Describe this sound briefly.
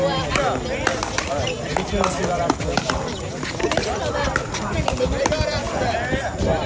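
Pickleball rally.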